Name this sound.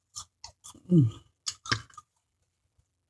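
chewing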